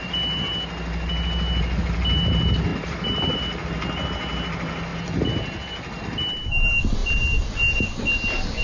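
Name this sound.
forklift beeper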